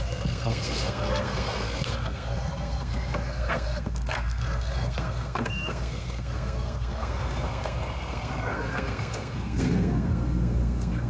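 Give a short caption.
Large-room background: a steady low hum and faint distant voices.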